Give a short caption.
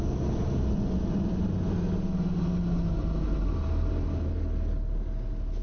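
Cummins ISL diesel engine of a 2006 Orion VII transit bus running loud with a deep drone.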